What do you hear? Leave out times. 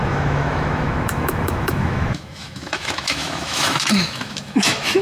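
Steady low background hum with a few sharp clicks. After a cut, a paper bag is handled in someone's hands, crinkling and rustling in a series of short crackles.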